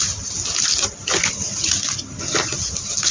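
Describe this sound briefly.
Hands crumbling and squeezing lumps of wet red sand in muddy water in a plastic tub: irregular wet squelching, crackling and splashing.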